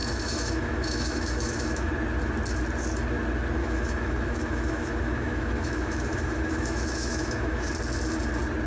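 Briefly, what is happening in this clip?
Straight razor scraping through lathered beard stubble in short strokes, a crackly rasp repeated irregularly in little runs, over a steady low hum. This is the first rough pass through the beard.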